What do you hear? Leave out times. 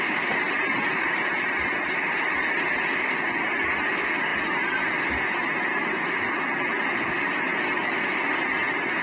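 Swollen brown floodwater rushing through rapids and over a drop, a steady loud rush of water.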